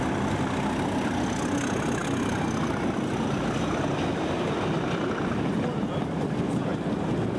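Class 37 diesel locomotive with its English Electric V12 engine running as it passes at the start, followed by the steady noise of a long train of freight wagons rolling by on the track.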